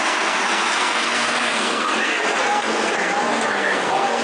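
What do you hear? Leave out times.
A pack of dirt-track hobby stock race cars lapping at racing speed, several engines running together, their pitch rising and falling as they power through the turns and down the straights.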